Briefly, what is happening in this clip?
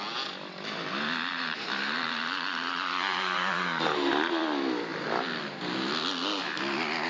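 Motocross dirt bike engines revving hard and shifting, the engine notes rising and falling again and again as bikes accelerate and ease off around the track.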